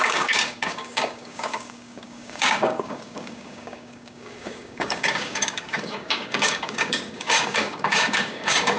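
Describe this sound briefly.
A hand ratchet clicking in quick runs, with metal clanks in between, as hardware is tightened while a replacement lower ball joint is fitted to a control arm.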